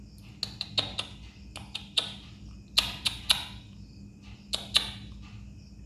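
Crickets chirping steadily in the background, overlaid by a series of sharp clicks and brief rustles in uneven clusters, which are the loudest sounds.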